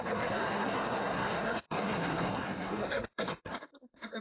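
Several people laughing hard at once over a live video call, a dense, loud burst of laughter for about three seconds that then breaks up into short chuckles.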